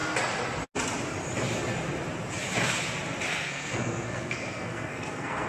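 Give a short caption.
Steel sheet rubbing and ringing in a plate-rolling machine as it is rolled into a cylinder, over steady workshop machine noise.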